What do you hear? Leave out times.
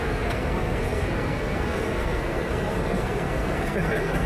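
Steady background noise inside an Airbus A380 cabin.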